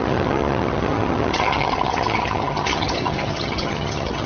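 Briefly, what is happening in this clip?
Rainwater dripping and pattering inside a derelict building.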